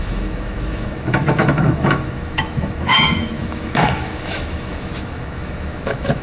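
Plastic food trays being handled and knocked into the metal tray holder of a manual tray sealer: a run of light clicks and rattles, then a sharp clank with a brief metallic ring about two and a half seconds in and another knock a second later.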